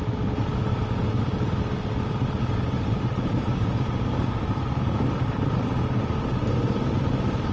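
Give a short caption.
Several enduro dirt bikes idling together, a steady engine hum.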